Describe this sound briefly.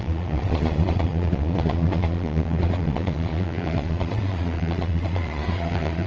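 A JR Shikoku 2700 series diesel railcar train passing and fading away.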